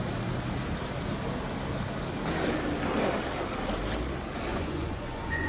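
Heavy diesel road machinery, a motor grader among it, running with a steady low drone. A louder wash of noise comes in about halfway through, and a high beeping tone starts near the end.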